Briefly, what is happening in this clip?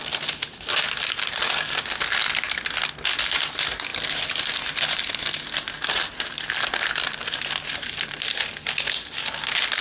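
Parchment paper crinkling and rustling as it is handled and folded over a slab of cookie dough, in irregular bursts of sharp crackles.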